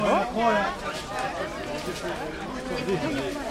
Soundscapes > Urban
250501 103732 FR Downtown market
Downtown market. (take 1) Here we are in an outdoor market located in Nanterre downtown (suburbs of Paris, France). One can hear the atmosphere of the market, with vendors promoting and selling their products (they’re mostly talking in French, but also in their languages as some of them are from North-African countries), while customers are chatting and buying. In the background, usual noise from market, and almost no noise from the surrounding streets, as the recording has been made during Labour Day. Recorded in May 2025 with a Zoom H5studio (built-in XY microphones). Fade in/out applied in Audacity.